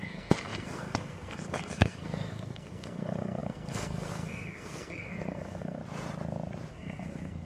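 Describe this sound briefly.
Domestic cat purring close to the microphone while being stroked, a steady low purr that swells and eases with each breath.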